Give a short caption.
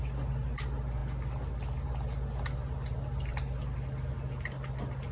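A cat eating wet canned food from a plate: faint, irregular wet clicks of chewing and lapping.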